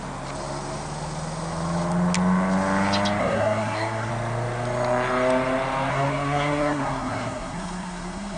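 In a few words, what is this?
vehicle engine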